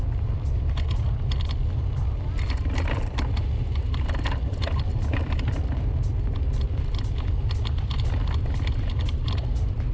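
Hover-1 Dynamo electric scooter riding over a dirt road: a steady low rumble with a constant run of sharp clicks and rattles as the tyres and frame jolt over the rough surface, the rear fender vibrating badly.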